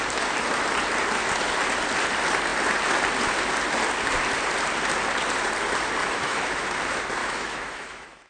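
Audience applauding, a dense spread of many clapping hands, fading out shortly before the end.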